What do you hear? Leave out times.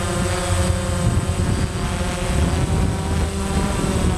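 DJI Phantom quadcopter's motors and propellers, heard from the onboard GoPro in flight. They make a steady whine of several tones that shift in pitch as the throttle changes.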